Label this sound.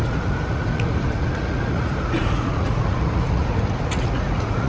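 camera shutter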